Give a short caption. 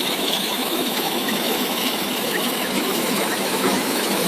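Machinery of a corn-chip extrusion line running: a loud, steady mechanical noise with a dense metallic clinking rattle through it.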